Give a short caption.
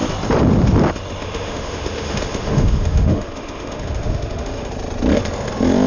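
Dirt bike engine running under load on a trail ride, its revs rising and falling with the throttle.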